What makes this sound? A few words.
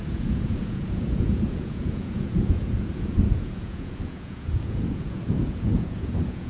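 thunder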